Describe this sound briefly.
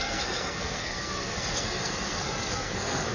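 Jet airliner on landing approach passing low overhead. Its engine noise grows steadily louder.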